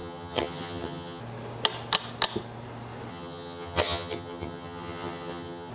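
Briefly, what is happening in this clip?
Clamps being handled and set on a glued-up wooden panel: scattered clicks and knocks of clamp parts against wood.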